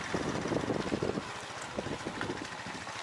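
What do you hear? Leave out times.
Motorcycle engine running steadily while riding along a dirt road, heard from the pillion seat, with a few louder surges of noise along the way.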